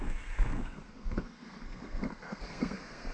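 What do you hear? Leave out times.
Shore-break surf washing around a plastic fishing kayak, with water splashing against its hull and wind buffeting the microphone.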